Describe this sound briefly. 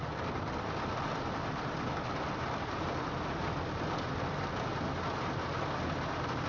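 Hard rain pelting a car's roof and windshield, heard from inside the moving car as a loud, steady hiss, with the car's road noise underneath.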